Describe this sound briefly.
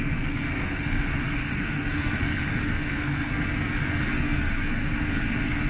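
Car driving along an asphalt road at a steady speed: a constant low engine and road rumble with a hiss of tyre and wind noise over it.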